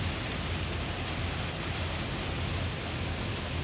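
Steady rush of churning wake water and the low drone of a fast passenger ferry's engines under way, with wind on the microphone.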